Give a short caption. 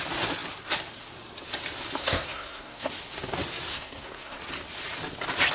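Conifer boughs rustling and crackling as they are dropped onto a pile and pressed down by hand, in an uneven run of rustles and light cracks.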